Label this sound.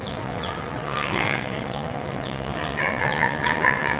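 chicken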